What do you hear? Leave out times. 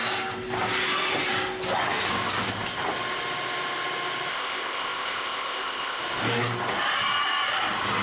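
Haas HS-1RP horizontal machining center moving its axes, its telescoping way covers squealing in several drawn-out squeaks that rise and fall in pitch over the machine's steady hum. The squeal comes from the way covers, which the owner says make a little noise but work fine and are not a fault in the machine.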